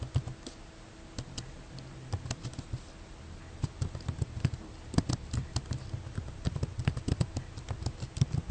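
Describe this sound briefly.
Typing on a computer keyboard.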